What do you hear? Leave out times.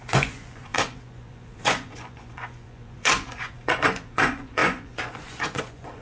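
Irregular sharp clicks and taps, about fifteen, some close together in twos or threes.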